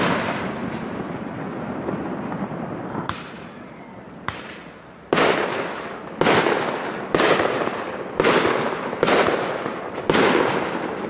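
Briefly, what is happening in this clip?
Aerial firework shells bursting one after another, each bang trailing off in a long rolling echo.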